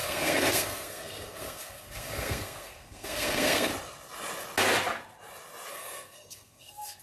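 Burning chain of matchsticks flaring up, with two bursts of hissing flame that swell and fade, then a single sharp firecracker bang about four and a half seconds in, the loudest sound.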